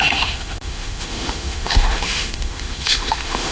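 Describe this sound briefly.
Scattered light clicks and small knocks of a spinning rod and reel being worked while a hooked spotted bass is reeled in.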